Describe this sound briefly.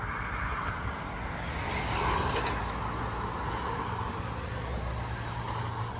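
Road traffic on a busy road, cars driving past on green.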